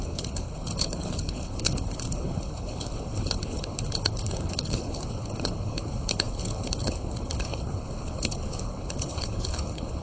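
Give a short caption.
Wood fire crackling: a steady run of small irregular pops and snaps over a low, even rumble.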